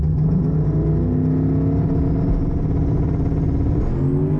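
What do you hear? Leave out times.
Single-turbo LS V8 in a Camaro launching at full throttle on a drag pass, heard inside the cabin.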